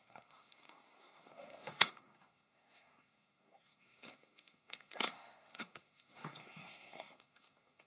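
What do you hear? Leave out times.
Clear tape being cut and handled: a few sharp clicks.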